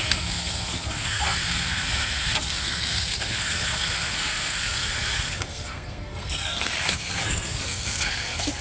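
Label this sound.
garden hose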